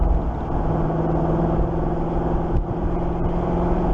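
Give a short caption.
Exhaust note of a 2013 Dodge Challenger SRT8's 392 (6.4-litre) Hemi V8 through a Mopar-branded Corsa Sport exhaust, heard from beside the rear of the moving car.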